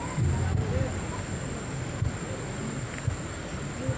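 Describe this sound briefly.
Steady high-pitched insect chirring held throughout, over open-air ambience with faint distant voices.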